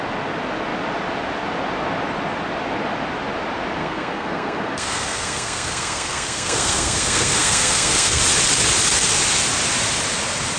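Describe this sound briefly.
Ocean surf on a rocky shore.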